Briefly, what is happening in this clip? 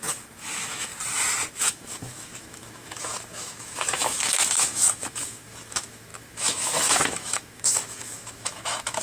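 Paper pages of a spiral-bound journal being turned and handled: irregular rustles and swishes of paper.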